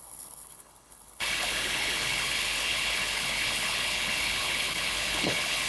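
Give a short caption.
A few clicks as a Nimrod butane soldering iron is lit.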